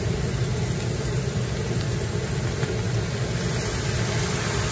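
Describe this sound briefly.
Pork, okra and mushrooms sizzling steadily as they stir-fry in a wok, over a steady low hum.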